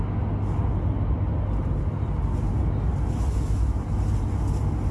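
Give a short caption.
Steady low rumble and rushing noise of a Chinese high-speed sleeper train running on the line, heard from inside the carriage.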